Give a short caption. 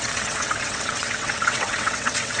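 Whole seasoned porgy frying in a pan of hot oil: a steady, dense sizzle of bubbling oil with many small crackles and pops.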